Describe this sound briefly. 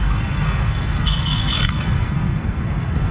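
Steady road traffic noise of vehicles running past.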